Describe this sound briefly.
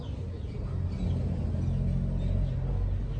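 Steady low machine hum, with birds chirping repeatedly in the background.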